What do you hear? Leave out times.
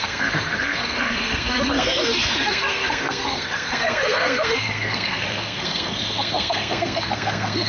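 Free-ranging chickens clucking softly around a feeding bowl.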